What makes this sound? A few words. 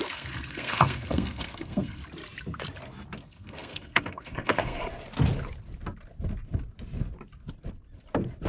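fish splashing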